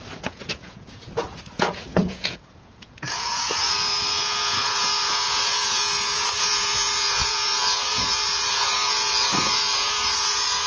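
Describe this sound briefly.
Handypiece Pro battery-powered portable sheep clipper running steadily as it clips dags and crutch wool off a sheep.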